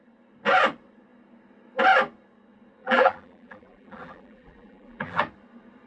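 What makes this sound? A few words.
animal call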